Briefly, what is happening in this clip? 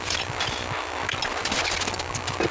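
Metal lathe running while a cutting tool machines the bore of a part held in a four-jaw chuck.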